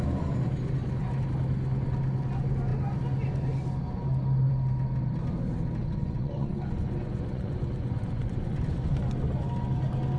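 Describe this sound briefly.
Inside a 2009 MAN 18.310 HOCL-NL city bus on the move: its MAN E2866 compressed-natural-gas engine running steadily, the engine note shifting as the bus speeds up and slows, with a thin high whine alongside.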